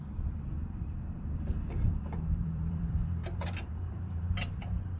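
Light metallic clicks and taps as a steel receiver tube is shifted and set on a steel plate, a few scattered knocks over a steady low hum.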